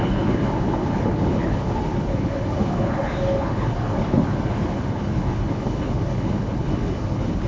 Fanshucuo, Shuilin Township - Fireworks sound
Fireworks sound, Firecrackers, Small village, Traditional New Year
Zoom H2n MS +XY
10 February 2016, 20:10